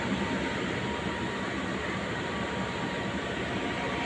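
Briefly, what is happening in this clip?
Steady rumble and hiss of a train at the station, running evenly with no sudden events.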